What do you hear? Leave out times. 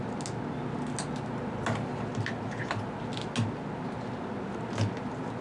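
Light, irregular clicks and rubbing of hands working an old rubber motorcycle handgrip, cutting it along a scored line and peeling it off the handlebar, over a steady low hum.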